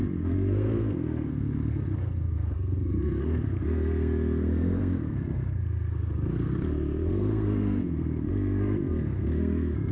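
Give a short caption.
Dirt bike engine under way, its revs rising and falling over and over as the throttle is worked and the bike shifts through the gears.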